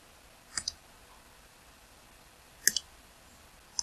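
Computer mouse clicking: three quick pairs of clicks, about a second in, about three seconds in and at the very end, with near silence between them.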